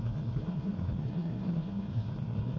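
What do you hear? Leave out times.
Diesel engine of a Mercedes-Benz O530 Citaro articulated bus idling with a steady low hum.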